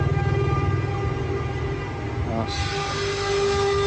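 Woodworking workshop machinery running: a steady motor hum with a fast low throb and a whine. About two and a half seconds in, a higher hiss cuts in and the whine grows louder, as another power tool starts.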